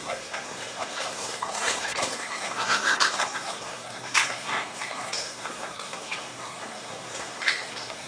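Six-week-old golden retriever puppies playing and wrestling on grass: panting and small scuffling sounds, with a short, louder puppy cry about three seconds in.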